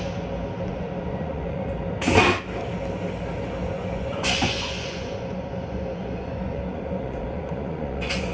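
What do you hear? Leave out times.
Stainless-steel toilet on a Long Island Rail Road M7 railcar flushing.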